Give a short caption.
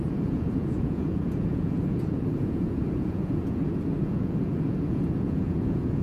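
Airbus A380 passenger cabin in flight: a steady low rush of cabin noise, with a few faint clicks now and then.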